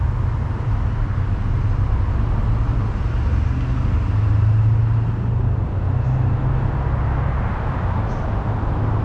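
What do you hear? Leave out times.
Road traffic: a steady low rumble of passing cars and buses, swelling and easing as vehicles go by.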